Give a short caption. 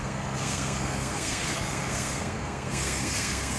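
Doosan Puma ST32G CNC lathe running with its coolant on: a steady low machine hum.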